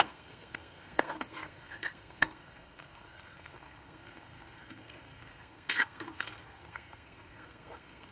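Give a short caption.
Scattered clinks and knocks of a metal spatula against a steel wok of cooking fish.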